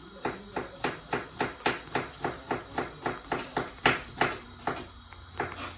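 Knife chopping on a cutting board in quick, even strokes, about three or four a second, for about four seconds, then a few slower strokes before it stops.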